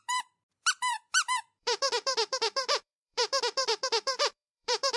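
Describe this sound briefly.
Dog's squeaky toy squeezed over and over.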